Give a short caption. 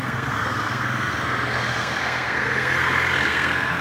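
Road traffic.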